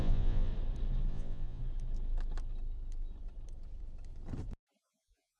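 A tour bus scraping and grinding along the roadside bank, heard from a following car: a heavy rumble of engine and road noise with many sharp crunches and scrapes. It is loudest about the first second and stops abruptly near the end.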